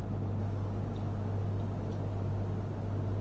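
A steady low hum with a noisy rumble beneath it, unchanging throughout, like a running machine or appliance.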